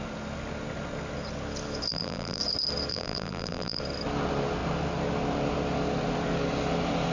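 A few short high chirps from a small bird. From about halfway, a boat's motor runs steadily and slowly grows louder.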